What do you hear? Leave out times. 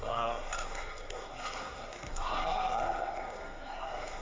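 A badminton rally.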